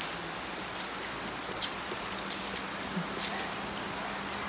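Crickets trilling steadily in one continuous high-pitched chorus.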